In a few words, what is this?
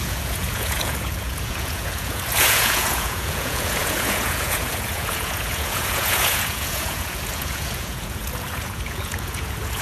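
lake waves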